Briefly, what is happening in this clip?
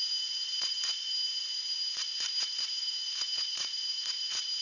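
A single sharp knock as the welding machine's clear plastic display cover is shut.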